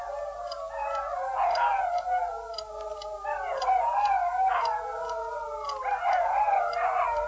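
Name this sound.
dog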